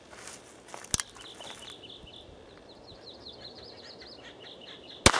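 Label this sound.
revolver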